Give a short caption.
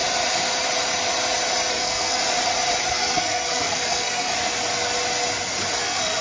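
DeWalt wet/dry shop vacuum running steadily with a constant motor whine as it sucks up algae-green water through its hose and floor wand.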